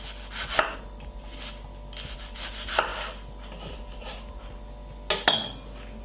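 Chef's knife slicing a red onion on a wooden cutting board: a run of light knife strokes, with sharper knocks of the blade on the board about a second in, about three seconds in, and twice close together about five and a half seconds in. A steady low hum runs underneath.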